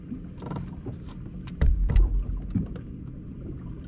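Bass boat on the water: a steady low hum with a few light clicks, and a heavy low thump about two seconds in.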